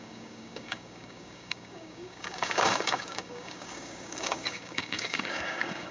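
Rustling and scraping of someone shifting over plastic vapor-barrier sheeting and debris in a crawlspace, with scattered sharp clicks and one loud crackle about two and a half seconds in.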